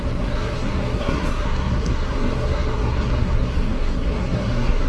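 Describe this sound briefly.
Bus engine and road noise heard from inside the cabin: a steady low rumble as the bus moves slowly.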